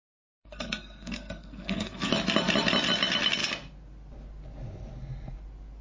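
A harsh, rattling tool noise of quick metallic clicks for about three seconds, loudest in its second half, that stops abruptly, followed by a quiet steady hum.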